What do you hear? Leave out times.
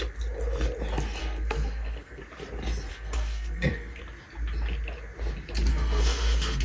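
Close-up eating sounds: irregular chewing and wet mouth smacks, with fingers mixing rice on metal plates, over a low steady hum.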